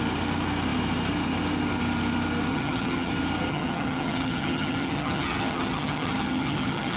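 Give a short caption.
Heavy diesel engine of a truck-mounted concrete pump running steadily while it pumps concrete.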